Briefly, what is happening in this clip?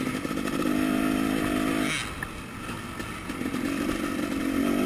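Enduro motorcycle engine heard from on board, revving up and down on a dirt trail.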